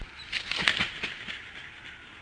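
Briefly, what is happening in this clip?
Bald eagle taking off from its stick nest.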